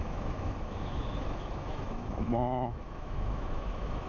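Steady engine and road noise from a motorcycle being ridden at about 40 km/h in traffic, with wind rumble on the microphone. A man's voice chants a short 'mau mau' about two and a half seconds in.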